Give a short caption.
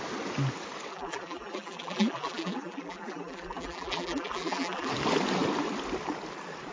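Sea water washing against rocks.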